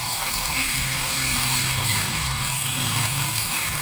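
Gogonova cordless mini grinder with a small cut-off disc cutting through a steel nail: a steady grinding hiss over the motor's whine, which wavers in pitch as the disc bites into the metal.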